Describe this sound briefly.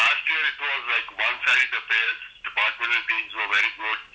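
A person talking continuously with a narrow, telephone-like sound.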